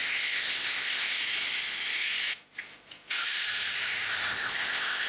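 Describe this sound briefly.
Wet sandpaper held against a resin-and-wood goblet blank spinning on a lathe.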